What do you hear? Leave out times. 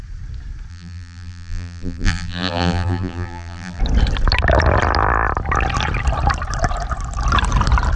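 Water sloshing and gurgling around an action camera, with dense crackling of bubbles and splashes.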